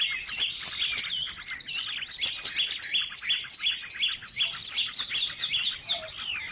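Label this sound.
songbird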